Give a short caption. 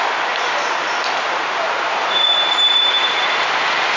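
Steady outdoor background hiss that grows slightly louder.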